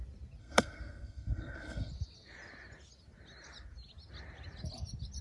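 Sand wedge striking a golf ball on a short pitch from the grass: one sharp click about half a second in. Under it, a low wind rumble on the microphone and a bird chirping over and over.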